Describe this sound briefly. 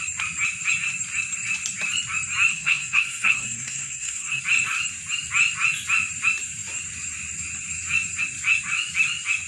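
Frogs calling in a swamp at night: runs of short, rapid croaking notes repeated in bursts, several frogs overlapping, over a steady high-pitched insect drone.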